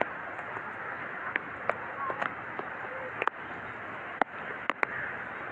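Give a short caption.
Heavy rain falling: a steady hiss broken by sharp, irregular clicks of drops striking close by, on the phone's waterproof cover.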